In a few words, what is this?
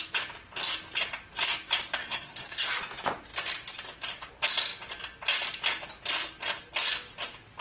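ratchet wrench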